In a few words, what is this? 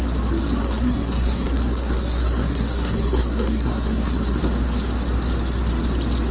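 frog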